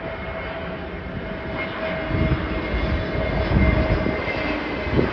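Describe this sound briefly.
Airbus A321neo's CFM LEAP-1A turbofan engines on landing approach.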